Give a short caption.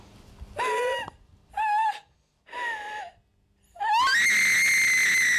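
A woman screaming: four short screams.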